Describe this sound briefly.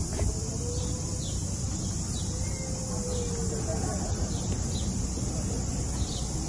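Outdoor forest ambience.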